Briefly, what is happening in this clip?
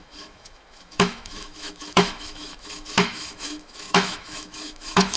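Hand saw cutting through wood in steady back-and-forth strokes.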